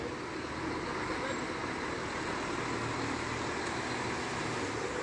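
Diesel engine of a Marcopolo G8 double-decker coach on a Mercedes-Benz chassis, running steadily as the coach drives slowly past, with a low hum and tyre noise.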